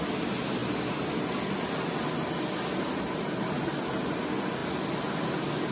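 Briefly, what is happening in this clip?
Grain loader running steadily, its conveyor throwing grain waste up a chute into a truck bed. Continuous machine noise mixed with the hiss of pouring grain.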